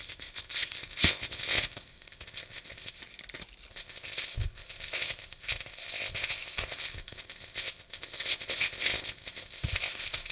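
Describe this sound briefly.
Foil wrappers of Panini Prizm basketball card packs crinkling and tearing in the hands as packs are opened, with a few soft thumps from the cards being handled.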